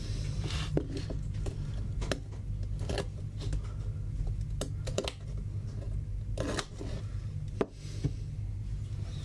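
A small blade scraping at the conformal coating on the chips of a circuit board, heard as scattered short scratches and clicks along with handling of the board on the bench. A steady low hum lies underneath.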